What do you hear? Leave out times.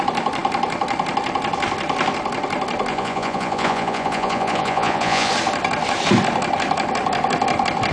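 Small model Stirling engine running steadily, its flywheel spinning fast: a fast, even mechanical rattle from the moving parts.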